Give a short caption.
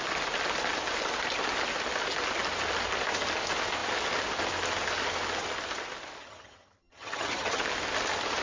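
Recorded rain: a steady hiss of rainfall with an occasional sharper drop tick.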